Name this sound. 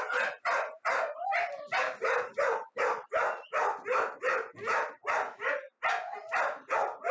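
dog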